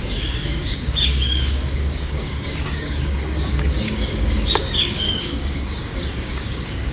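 Birds chirping in a few short clusters of quick calls, over a low steady background rumble.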